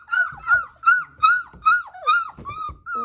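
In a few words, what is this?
puppy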